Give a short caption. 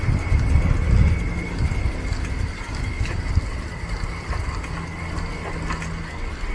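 Night street ambience.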